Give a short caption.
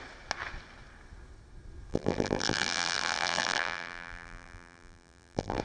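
Firework cake firing its crackling eruption shots.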